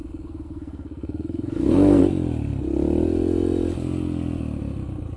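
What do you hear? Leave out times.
Yamaha TT-R125's single-cylinder four-stroke engine running at low revs.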